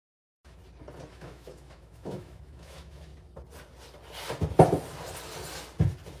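A heavy cardboard box holding an enameled cast iron Dutch oven being handled and set down on a stone countertop: cardboard scraping and rustling, a sharp knock about four and a half seconds in, then a duller thump a second later.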